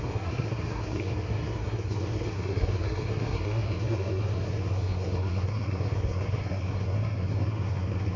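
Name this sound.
diesel locomotive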